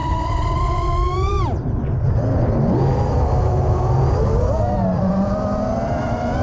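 FPV quadcopter's brushless motors and propellers whining with the throttle. The pitch climbs sharply just after the start, holds and rises a little, then drops steeply about one and a half seconds in. It wavers for a few seconds, then settles and climbs slowly again, over a steady low rumble.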